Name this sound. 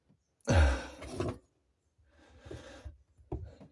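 breathing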